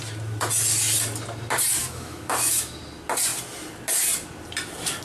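Kitchenware clattering: a plastic cutting board and dishes being picked up and set down on a kitchen counter, with sharp knocks and scrapes about once a second.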